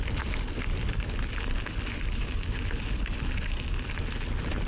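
Mountain bike rolling over a dry, stony dirt trail: tyres crunching on loose gravel and the bike rattling with many small clicks and crackles, over a steady low rumble of wind on the microphone.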